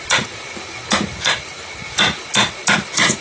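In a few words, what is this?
mallet and chisel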